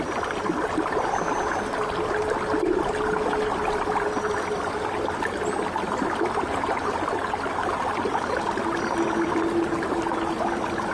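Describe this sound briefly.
Shallow spring-fed stream flowing over stones: a steady babble of water with frequent small splashes and gurgles.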